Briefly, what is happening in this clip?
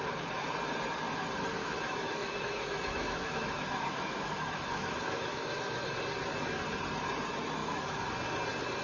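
Counter-rotating brush (CRB) carpet machine running as it is pushed over carpet, its two brushes spinning in opposite directions to agitate the carpet fibres. A steady motor hum with a whine over the brushing noise.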